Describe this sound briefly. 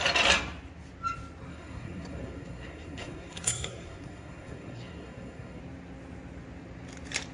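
Light metal clinks and scrapes from steel rod being handled and set in a bench vise, over a faint steady hum.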